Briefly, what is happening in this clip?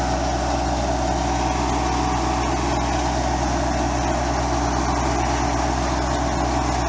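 Compact tractor engine running steadily under load while driving a PTO-driven 3-point mini round baler that is picking up and baling hay.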